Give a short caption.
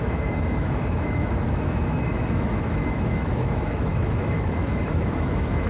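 Singapore MRT Thomson-East Coast Line train running between stations, heard from inside the carriage: a steady rumble of wheels on track with a faint high, even whine over it.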